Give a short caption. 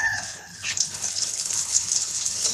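Dal puri deep-frying in hot oil in an iron kadai, a steady sizzle with the slotted metal spoon scraping and clicking against the pan.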